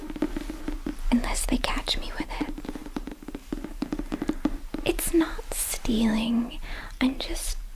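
Soft whispering close to the microphone, with many light taps and clicks from fingers and nails handling a hardcover book.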